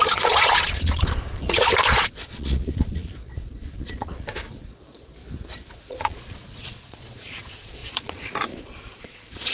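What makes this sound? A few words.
water splashing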